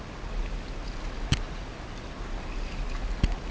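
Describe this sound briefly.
A kayak being paddled with a double-bladed paddle: blades dipping and pulling through the water in an even rhythm.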